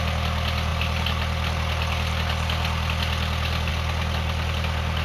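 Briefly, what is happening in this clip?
Skid steer loader's engine running at a steady speed.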